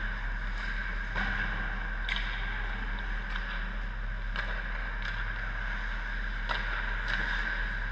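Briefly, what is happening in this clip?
Ice hockey rink sounds: several sharp cracks of a puck being struck by a stick or hitting the boards.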